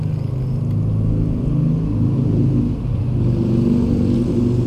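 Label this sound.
vehicle engine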